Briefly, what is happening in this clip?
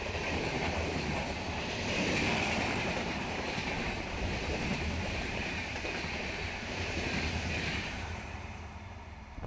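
Navjeevan Express passenger train with red-and-grey LHB coaches running past at speed, its wheels clattering and rushing on the rails.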